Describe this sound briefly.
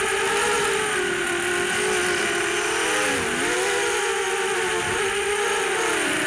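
Brushless motors and 6040 propellers of a 250-class FPV racing quadcopter (SunnySky 2204 2200kV motors), heard from on board, whining steadily with the pitch rising and falling as the throttle changes.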